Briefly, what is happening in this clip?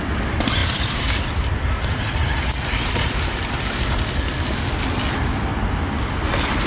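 A Traxxas TRX-4 Sport RC truck crawling through a garden bed, its tires crunching over mulch while leafy plants rustle and crackle against it, with many small snaps throughout.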